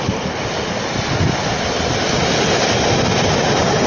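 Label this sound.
ocean waves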